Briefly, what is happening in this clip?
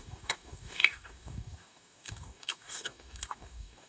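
Close-up eating sounds: a person chewing and smacking mouthfuls of rice, with a metal spoon clicking and scraping against a ceramic bowl.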